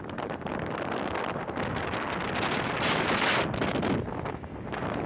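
Wind buffeting the microphone on a moving vehicle, with road noise underneath; a stronger gust about two and a half seconds in.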